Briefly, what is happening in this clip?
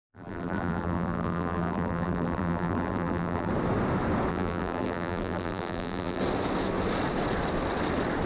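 Onboard recording from a small fixed-wing model plane in flight.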